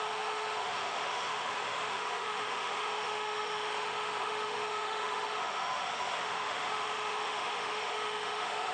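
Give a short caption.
ShapeOko CNC mill's router spindle running at a constant speed while the bit cuts MDF, together with a vacuum drawing sawdust through the dust shoe. A steady whine that holds one pitch.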